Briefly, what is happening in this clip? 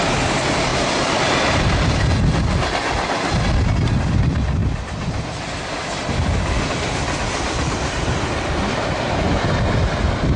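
CSX freight train rolling past, a steady rumble of cars on the rails with the clickety-clack of wheels over rail joints. Strong wind buffets the microphone.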